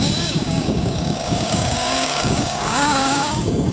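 Small nitro (glow-fuel) RC car engine running with a buzzing two-stroke note, revved up briefly a couple of times.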